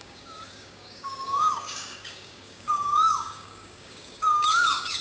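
A male Asian koel calling: four clear, whistled notes about a second and a half apart, each rising then dropping away, the loudest near the end. It is the male's call to attract a female, with thin higher chirps of other birds around it.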